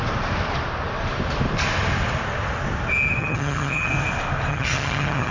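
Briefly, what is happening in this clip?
Ice rink sound during a hockey game: a steady rumbling noise with scattered knocks and scrapes of skates, sticks and puck.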